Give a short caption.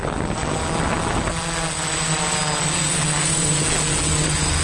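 DJI F550 hexacopter's six electric motors and propellers running in flight, heard from the onboard camera: a steady hum under heavy wind noise on the microphone.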